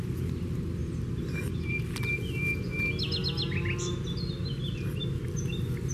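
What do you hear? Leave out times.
Songbirds calling throughout, many short rapid chirping trills and a few brief whistles, over a steady low rumble.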